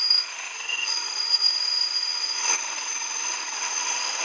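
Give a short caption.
Myford lathe running while a grooving tool is fed by hand into the spinning piston, cutting a piston ring groove.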